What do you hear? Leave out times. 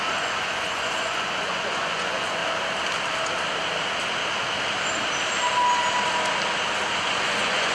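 Steady outdoor street noise from road traffic, a constant hum with no distinct events.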